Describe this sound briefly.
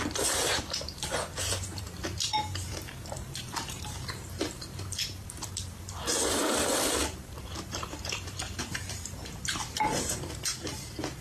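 Close-up eating sounds: chewing and biting into a crusty sesame bun, with many short crisp clicks throughout.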